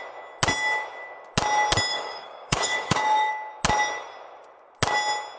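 A Star BM9 9mm pistol firing seven shots at an uneven pace, two of them as quick doubles. Each shot is followed by the ring of a steel plate target, fading over about a second.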